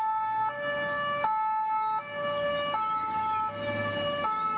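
Swiss ambulance's two-tone siren, alternating evenly between a high and a low note, each held about three-quarters of a second. A low vehicle rumble sits underneath about a second in and again about four seconds in.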